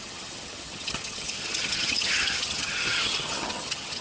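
Water splashing with a few sharp clicks, starting about a second in and easing off near the end: a crucian carp being scooped out of the water in a landing net.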